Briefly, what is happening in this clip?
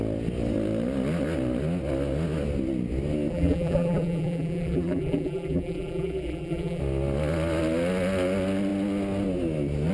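Kawasaki motocross bike engine, recorded from the rider's helmet, revving hard under race throttle, its pitch rising and falling over and over as the throttle is opened and closed along the track.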